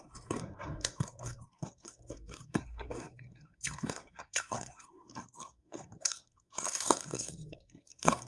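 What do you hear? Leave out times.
Close-miked chewing and crunching of crispy deep-fried catfish (lele krispy), a steady run of small crisp crackles as the battered fish is bitten, chewed and pulled apart by hand, with several louder crunching spells.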